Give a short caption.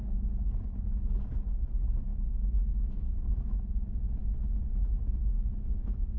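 Toyota Land Cruiser 70's 1HZ inline-six diesel running steadily as it drives along a dirt forest road, with scattered short clicks and knocks from the tyres and gravel.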